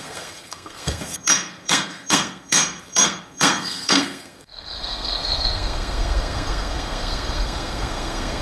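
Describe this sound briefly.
Hand hammer striking a steel bar on an anvil.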